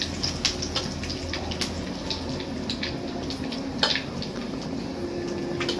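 Cumin seeds sizzling and crackling in hot mustard oil in a steel karahi, a steady frying hiss dotted with many small pops.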